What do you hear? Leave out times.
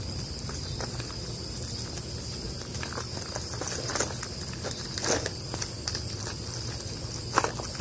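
A steady, high-pitched insect chorus, with scattered small clicks and crackles of peanut shells as chipmunks rummage in a plastic bowl of peanuts in the shell and pick them up.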